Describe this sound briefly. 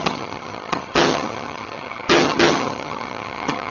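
A multi-shot firework barrage firing.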